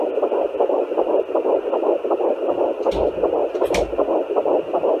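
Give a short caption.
Fetal heartbeat through the speaker of a Sonoline B pocket fetal Doppler, a fast, even pulsing at about 140 beats a minute. A couple of short knocks come from the probe being handled.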